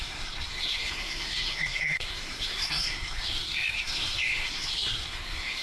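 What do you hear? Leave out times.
Eurasian coot chicks peeping.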